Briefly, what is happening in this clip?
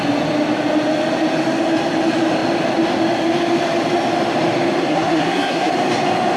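Bombardier Toronto Rocket subway train pulling out of the station.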